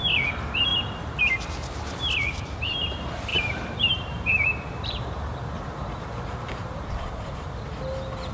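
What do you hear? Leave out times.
A songbird singing three runs of quick whistled phrases.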